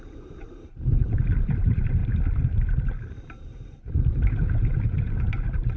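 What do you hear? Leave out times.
Diver breathing through a regulator underwater.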